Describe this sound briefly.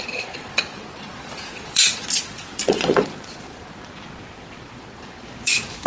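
Steel hand tools clicking on a wooden workbench.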